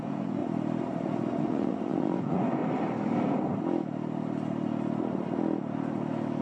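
Dirt bike engine running steadily while riding along, heard from on the bike, its pitch holding fairly level with small changes in throttle.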